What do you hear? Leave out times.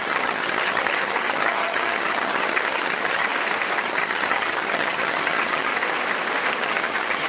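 Concert audience applauding, a dense, steady clapping that holds at an even level throughout.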